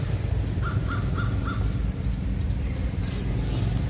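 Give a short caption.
Harsh animal calls in runs of quick repeated notes.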